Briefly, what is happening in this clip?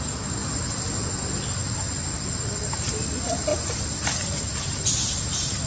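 Insects chirring in a steady high-pitched drone over a low background rumble.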